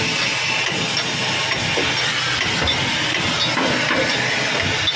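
Steady, loud hiss over a low mechanical hum, with a few faint clicks, in a truck repair workshop.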